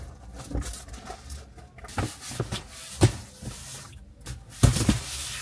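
Large cardboard box being pushed into a car's back seat: a series of knocks and thumps as it bumps the seats and interior, then a longer scraping slide about four and a half seconds in.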